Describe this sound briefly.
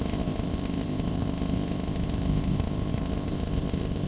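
Small engine running steadily and close by, with an even, unchanging note.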